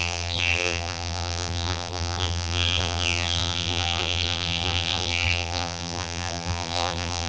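Puppies whimpering: a string of short, high-pitched squeaks and whines, with a quick fluttering run of them about halfway through.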